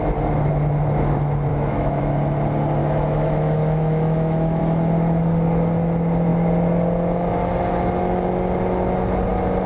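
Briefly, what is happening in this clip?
Race car engine heard from inside the cockpit, pulling hard at high revs.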